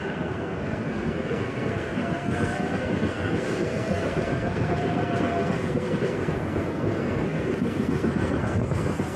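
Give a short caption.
Stainless-steel electric commuter train (SEPTA Silverliner) pulling along the platform, wheels rumbling and clicking over the rail joints.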